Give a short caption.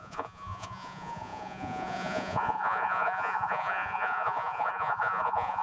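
Police car siren.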